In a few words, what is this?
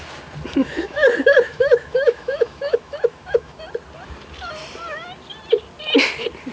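human voice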